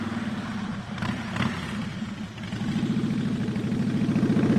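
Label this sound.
motorcycle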